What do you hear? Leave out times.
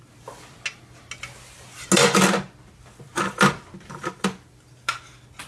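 Toy play-kitchen pieces, a play pizza set with its plate and utensils, clattering and clicking as they are handled: a scattering of separate knocks.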